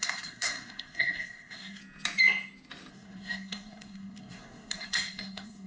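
Folding hex-key tool clicking and tapping against the pinch bolts of a motocross bike's triple clamp as they are tightened on the fork tubes. The taps are short and metallic, some with a brief ring, and the loudest comes about two seconds in.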